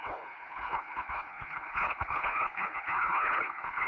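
Static-filled Gemini 4 air-to-ground radio channel, narrow and tinny, with a steady hum. Garbled, unintelligible voice fragments break through in the middle.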